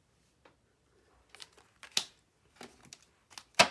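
Tarot cards being handled on a tabletop: a string of short, sharp card clicks and slaps starting about one and a half seconds in, the loudest just before the end.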